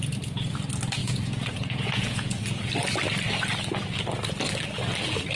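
Wet mudflat noise: scattered sharp clicks and crackles of wet mangrove mud and water over a steady low hum.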